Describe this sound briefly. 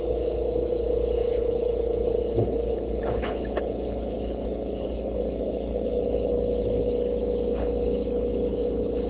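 Steady droning hum with several held tones, with a few faint ticks and clicks over it.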